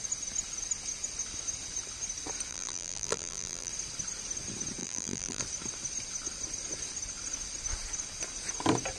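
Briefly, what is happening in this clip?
Steady high-pitched insect chorus that never lets up, with a few scattered faint clicks and short knocks.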